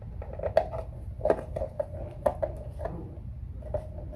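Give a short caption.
Hand screwdriver turning the lid screws into a PVC electrical junction box: a run of small, irregular clicks and squeaks.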